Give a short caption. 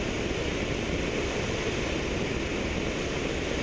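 Helicopter in flight, heard through a camera mounted on its outside: a steady, loud drone of rotor and engine mixed with rushing air, unchanging throughout.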